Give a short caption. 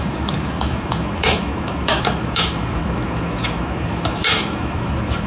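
Knife slicing through the crisp, oven-browned crust of a spinach börek in a glass baking dish: faint, irregular crunchy crackles and clicks.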